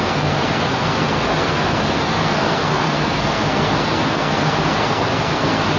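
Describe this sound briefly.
Loud, steady fan noise from dozens of running GPU cryptocurrency-mining rigs and the box fans cooling them: an even rushing hiss with a low steady hum underneath.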